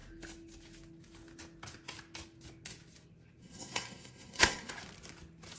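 A tarot deck being shuffled by hand: a quick run of card clicks and flicks, with one sharp, louder snap a little past the middle.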